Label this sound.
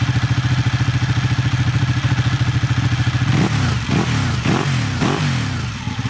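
motorcycle engine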